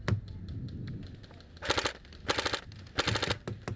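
Airsoft guns firing: a couple of single shots near the start, then three short rapid-fire bursts about two, two and a half and three and a quarter seconds in.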